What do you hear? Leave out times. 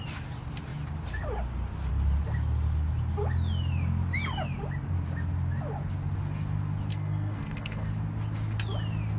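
White northern bobwhite quail calling.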